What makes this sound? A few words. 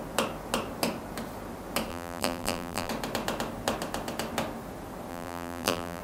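pen tapping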